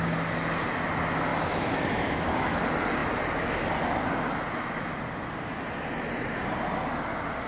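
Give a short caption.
Road traffic.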